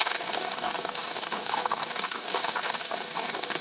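A 10 L copper alembic at the boil: a steady, dense crackle of bubbling water.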